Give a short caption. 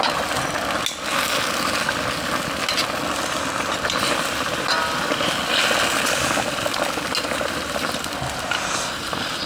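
Pork ribs bubbling and sizzling in a wok, with metal tongs clicking against the pan now and then as the ribs are turned.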